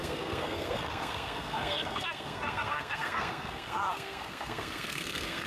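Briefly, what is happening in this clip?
Motorcycle engine of a sidecar tricycle running steadily on the move, heard from the sidecar along with road and wind noise.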